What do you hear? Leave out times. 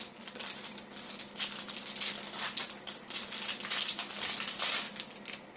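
Plastic wrapper of a sealed trading-card pack crinkling as it is torn open and handled, a dense run of crackles and rustles.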